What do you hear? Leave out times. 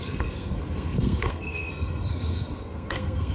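Light clicks and taps of plastic stationery being handled and set into a zippered pencil case, a handful of separate knocks, over a low steady hum, with a few faint bird chirps.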